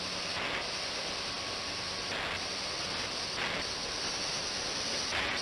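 Ultrasonic water tank in operation: a steady hiss from the water agitated by the ultrasonic transducers, swelling slightly now and then.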